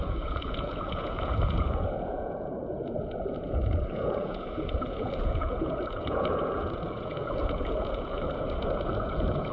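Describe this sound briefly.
Muffled underwater sound picked up by a camera below the surface: a steady gurgling water rush with scattered low thumps.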